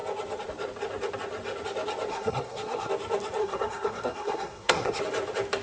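Egg frying in a skillet with shrimp and sauce while a spatula scrapes and pushes it around, over a steady tone. It gets louder about four and a half seconds in, then stops suddenly just before the end.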